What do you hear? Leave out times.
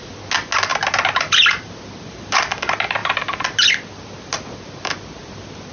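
Budgerigar quietly chattering and warbling to its reflection in a mirror.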